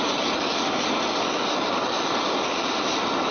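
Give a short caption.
Gas blowtorch burning with a steady, even roar as its flame heats a Meehanite cast iron piston ring toward red heat, the ring's gap held open by a wedge so it sets to shape.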